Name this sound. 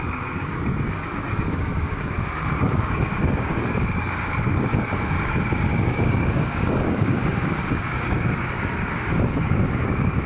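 truck engine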